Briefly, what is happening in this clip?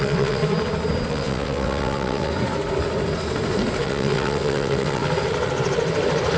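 Helicopter rotor and engine running as it flies in and hovers low, a steady thrum that slowly grows louder.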